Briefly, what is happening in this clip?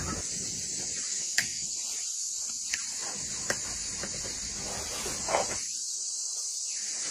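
Hands mixing flour and liquid into dough in a large metal basin: soft irregular rustling, with a few sharp clicks, over a steady high hiss.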